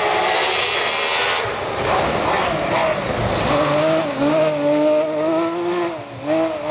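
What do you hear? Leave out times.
Rally cars driven flat out on a gravel stage, engines revving hard with the pitch climbing and dropping sharply at each gear change, over the hiss of tyres on loose gravel.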